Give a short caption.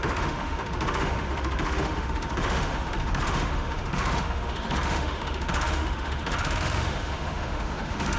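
Ford 3600 tractor's three-cylinder diesel engine running at idle with a steady diesel clatter and knock, just after being started on its self-starter.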